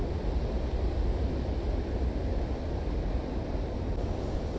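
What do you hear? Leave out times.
Water pouring over a low concrete weir and churning white over rocks at its foot.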